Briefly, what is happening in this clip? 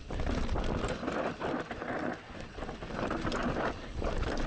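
Mountain bike descending a rough dirt trail, heard from the rider's action camera: tyres rolling over dirt and roots, the bike rattling and knocking over bumps. The noise surges and dips in loudness all the way through.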